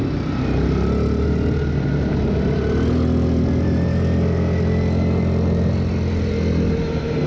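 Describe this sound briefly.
ATV (quad bike) engine running under throttle, heard from on board the machine.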